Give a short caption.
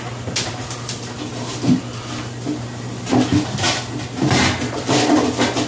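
Scattered knocks and rustles of packing being pulled out from inside a metal barrel cooker.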